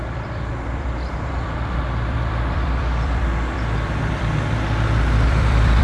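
A motor vehicle's engine running close by, a steady low hum that grows gradually louder.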